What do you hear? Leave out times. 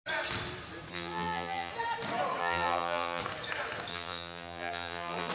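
Indoor basketball game: a ball dribbling on a hardwood court amid players' and spectators' voices in a gym hall.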